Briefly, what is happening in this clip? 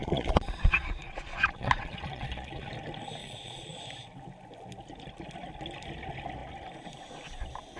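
Scuba diver's regulator breathing underwater.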